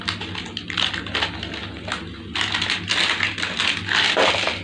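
Plastic wrapper of a surprise snack packet crinkling and rustling as it is handled and emptied by hand, with a sharp knock about four seconds in and a low steady hum underneath.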